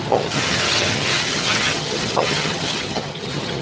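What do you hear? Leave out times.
Food frying in hot oil.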